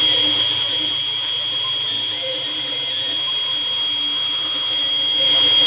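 FDM 3D printer at work: a steady high whine from the print head's cooling fans over a low hum, with the stepper motors sounding short changing tones as the head moves across the layer.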